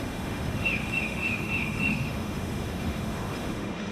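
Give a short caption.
Small songbird singing over steady low outdoor background noise.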